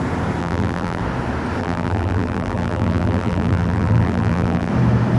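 A motor vehicle's engine running with a steady low hum over road traffic noise. The hum grows a little louder from about one and a half seconds in.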